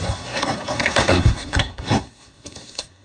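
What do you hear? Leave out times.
Paper and cardboard packaging handled up close: rustling and crinkling of card in several spells.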